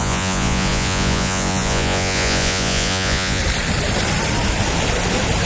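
Steady rushing of water from an outdoor plaza fountain, an even noise that does not change.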